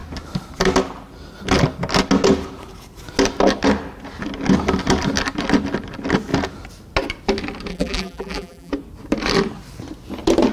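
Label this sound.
cordless ratchet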